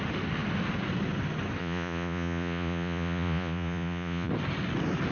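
Small Lesli 'Hundehaufen' novelty ground fountain firework burning with a steady rushing hiss as it sprays sparks and smoke. One sharp pop comes a little over four seconds in.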